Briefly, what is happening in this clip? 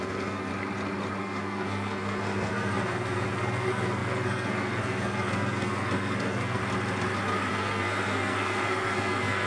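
Electric stand mixer motor running steadily with a dough hook, mixing flour, milk and moringa leaves into bread dough; a steady hum.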